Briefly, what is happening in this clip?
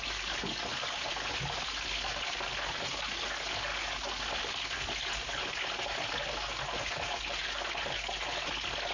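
Chicken frying in hot oil.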